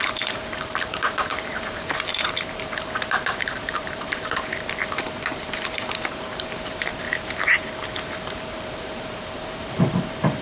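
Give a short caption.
Ragdoll cat chewing dry kibble, crunching it in runs of sharp crunches with short pauses between mouthfuls.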